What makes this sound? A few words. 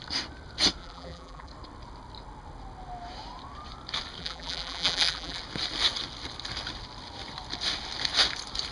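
dog digging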